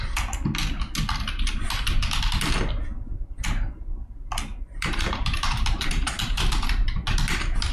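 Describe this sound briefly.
Typing on a computer keyboard: quick runs of keystroke clicks.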